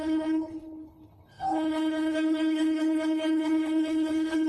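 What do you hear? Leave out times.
Electric multiple unit (EMU) train's horn: about six short blasts.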